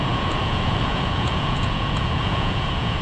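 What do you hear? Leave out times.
Skis running fast over hard-packed groomed snow, a steady scraping rush, with wind buffeting the microphone throughout.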